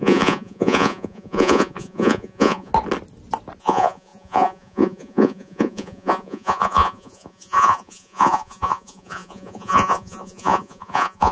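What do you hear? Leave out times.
A block of chalk being bitten and chewed: sharp, crunchy snaps that come in quick clusters, with a couple of brief pauses between bites.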